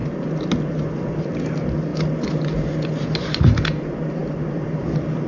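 Light clicks and taps of a metal heat sink and an M.2-to-PCIe adapter card being handled and pressed together, with one heavier knock a little before halfway, over a steady low hum.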